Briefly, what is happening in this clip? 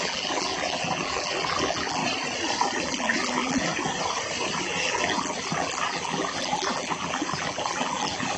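Steady hiss with light rustling and crackling of dry grass and twigs being pulled and handled, and a few faint clicks.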